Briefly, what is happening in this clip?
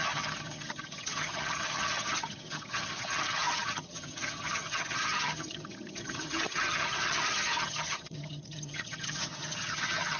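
Water sloshing and fizzing in a basin as hands dip, squeeze and crumble chunks of dry red-brown dirt into it, the soaked dirt foaming.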